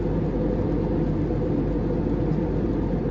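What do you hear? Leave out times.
Cabin noise of an Airbus A320-214 in flight: a steady low roar of its CFM56 engines and the airflow past the fuselage.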